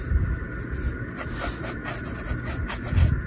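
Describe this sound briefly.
Pencil scratching on paper in short, irregular sketching strokes, with a few soft bumps and a faint steady hum underneath.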